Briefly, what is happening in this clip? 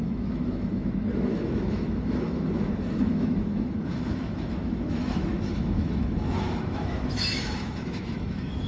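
A steady, loud low rumble.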